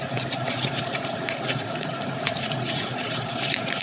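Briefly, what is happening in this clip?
Stiff archival drawing paper rustling and crinkling as fingers fold and press it into Miura-ori pleats.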